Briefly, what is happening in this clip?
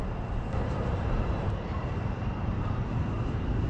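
Wind buffeting the microphone over a steady distant rumble of city traffic, heard from high up on an open balcony.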